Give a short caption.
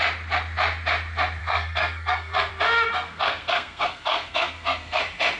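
Sound of a Trix HO-scale model steam locomotive.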